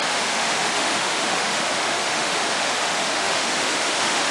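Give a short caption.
Ocean surf breaking onto a sandy beach, heard as a steady, unbroken rush of whitewater.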